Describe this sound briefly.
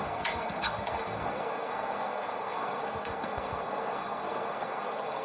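Metal tongs clicking against a glass baking dish as chicken legs are turned in an open oven.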